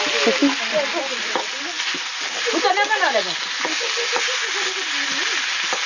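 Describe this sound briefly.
Chopped squash sizzling and frying in hot oil in an iron wok, stirred with a metal ladle that scrapes and knocks against the pan.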